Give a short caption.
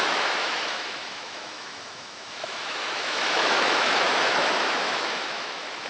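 Black Sea surf.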